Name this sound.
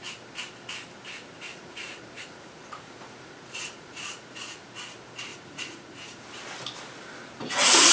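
razor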